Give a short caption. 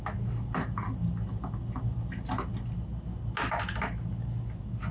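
Hand Phillips screwdriver backing out the screws that hold the control panel on a Pentair IntelliFlo variable-speed pool pump: scattered sharp clicks and ticks from the driver tip and the screws, a few of them louder, over a steady low hum.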